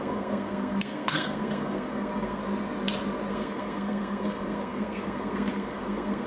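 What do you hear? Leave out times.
Sharp metallic clicks and taps as the laser-cut brass sheet and its hold-down magnets are handled and pendants are pushed out of the sheet.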